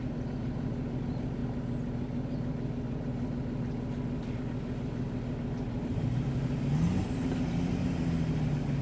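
Off-road 4x4 engines running at low revs in a steady hum. One of them, a Nissan Patrol crawling through a muddy stream crossing, revs up briefly about six and a half seconds in.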